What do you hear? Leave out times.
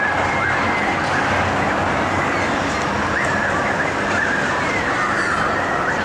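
A crowd of birds calling and chattering at once, with many short chirps and squawks rising out of a steady din.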